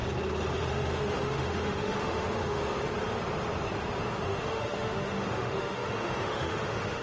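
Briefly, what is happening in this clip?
City street traffic: a steady rumble of engines and tyres from passing cars, taxis and streetcars.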